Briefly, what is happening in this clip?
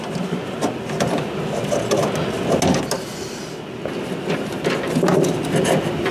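Metal retaining clips and plastic fittings on a combi boiler's flow sensor being worked free by hand: scattered small clicks and rattles.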